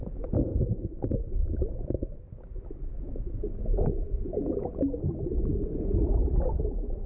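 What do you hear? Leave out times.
Muffled underwater sound picked up by a GoPro in its waterproof housing: dull rumbling and gurgling water movement with scattered small clicks and knocks against the housing.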